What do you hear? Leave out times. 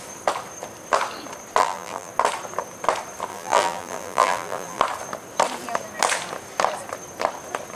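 Stepping routine.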